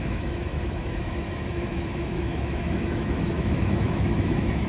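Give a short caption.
Freight cars of a Norfolk Southern manifest train, mostly covered hoppers, rolling steadily past. Steel wheels on rail make a continuous rumble, with clacking over the rail joints.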